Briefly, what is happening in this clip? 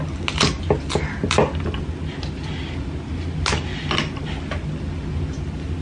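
Cooked snow crab legs being cracked and pulled apart by hand.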